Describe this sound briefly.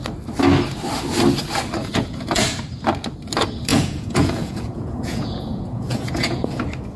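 Scattered plastic clicks, taps and knocks with faint rustling as a washing machine's control board and selector switch are handled and pressed into the plastic control panel.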